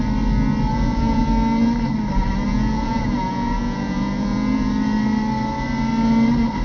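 Mazda MX-5 Cup race car's four-cylinder engine under hard acceleration, heard from inside the cockpit. The pitch climbs, drops once about three seconds in as the driver upshifts, then climbs again.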